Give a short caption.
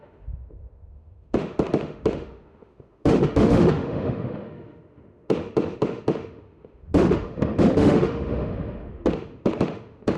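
Riakeo Night Stalker 199-shot firework compound cake, with 20, 25 and 30 mm tubes, firing continuously.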